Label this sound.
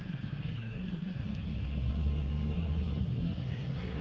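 vehicle engine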